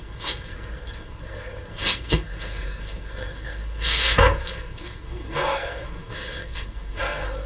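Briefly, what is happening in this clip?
A man breathing hard and raggedly, worn out from a long set of kettlebell swings, with a few light knocks.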